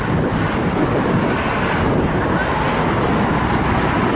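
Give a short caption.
Steady city traffic noise.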